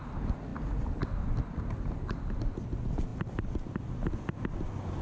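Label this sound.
footsteps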